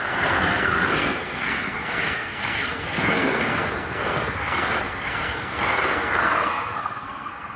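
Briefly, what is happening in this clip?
Amtrak passenger train of Amfleet coaches passing at speed.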